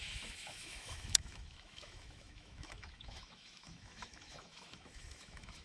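Wind rumbling on the microphone and water lapping at a boat's hull during a cast with a baitcasting rod and reel: a brief hiss as line runs off the spool, two sharp reel clicks, near the start and about one and a half seconds in, then light ticking as the reel is wound in.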